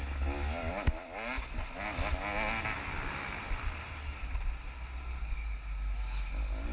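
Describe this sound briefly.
KTM 300 two-stroke dirt bike engine being ridden hard on a woods trail, its revs climbing and falling again and again.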